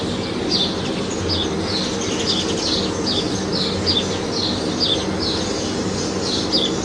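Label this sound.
bird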